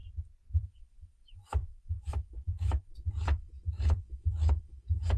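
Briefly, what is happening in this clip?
Knife chopping onions on a cutting board.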